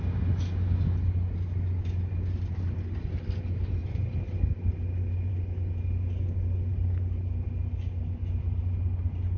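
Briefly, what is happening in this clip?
Steady low mechanical hum of a standing stainless-steel passenger train, its onboard equipment running.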